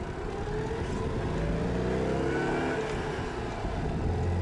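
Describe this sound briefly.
A 1981 Citroën 2CV's small air-cooled flat-twin engine heard from inside the open-roofed cabin as the car accelerates through the gears, with wind noise.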